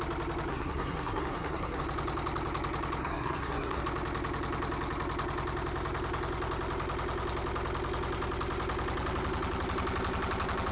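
Small wooden fishing boat's engine running steadily under way, a loud, fast and even pulsing.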